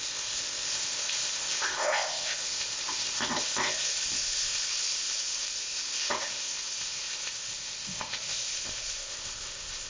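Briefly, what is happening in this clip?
Chicken drumsticks sizzling steadily on a charcoal grill grate, with scattered sharp pops and clicks through the sizzle.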